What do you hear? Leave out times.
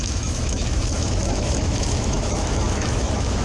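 Steady noise of ocean surf, with wind rumbling on the microphone, and a few light clicks.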